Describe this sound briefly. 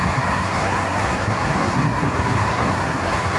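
Heavy-haul truck's diesel engine running steadily as it slowly tows a long multi-axle trailer past.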